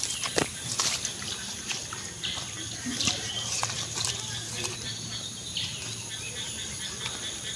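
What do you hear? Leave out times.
Scattered rustles, clicks and squelches of feet and hands moving through wet grass and mud, over a steady high-pitched drone of insects.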